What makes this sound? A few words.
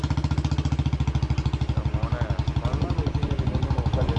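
motorcycle engine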